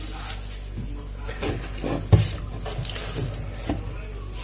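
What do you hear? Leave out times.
Hands working soft, sticky bread dough: faint squishing and patting.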